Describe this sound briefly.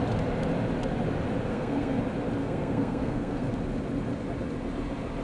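Steady road and engine noise inside a moving car's cabin.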